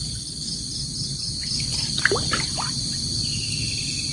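Steady, shrill insect chorus over a low rumble of water and wind. About two seconds in come a sharp knock and a few quick falling chirps.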